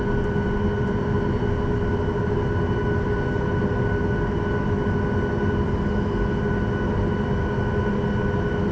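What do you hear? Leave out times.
Cabin noise inside a Boeing 737 MAX 8 taxiing: the CFM LEAP-1B engines running at low taxi power with a steady whine over a low rumble, with no change in power.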